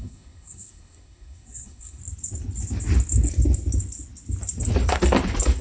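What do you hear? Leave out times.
House cats' paws scampering and scrabbling on carpet and furniture as they chase a laser dot, in two busy bouts of scratchy rustling over soft thumps.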